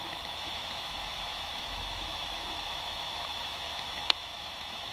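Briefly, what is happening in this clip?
Underwater ambience picked up by a submerged camera: a faint, steady hiss.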